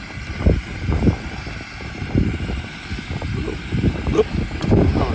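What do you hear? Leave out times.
Metal tongs stirring a cast-iron Dutch oven of food, with scattered clinks and knocks of metal against the pot, over a low rumble of wind on the microphone.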